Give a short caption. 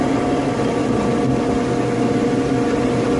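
Flashforge Adventurer 5M Pro 3D printer at work: a steady whir of its fans with the hum of its stepper motors, holding several steady tones.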